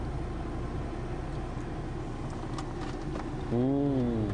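Steady low rumble of a car idling with traffic around it. Near the end a voice hums one loud 'mmm' that rises and then falls in pitch, as someone tastes a momo.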